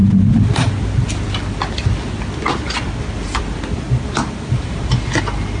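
Soft, irregular clicks and taps of Magic: The Gathering cards and plastic card sleeves being handled as a deck is re-sleeved, with a brief low hum right at the start.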